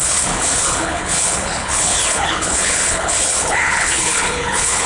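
Dry lentils swished and raked across a steel plate by hand, about twice a second, as the dal is picked over. A bird calls about four seconds in.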